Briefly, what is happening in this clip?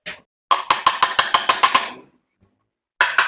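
Hammer tapping small wire nails through 6 mm plywood into a 12 mm plywood strip.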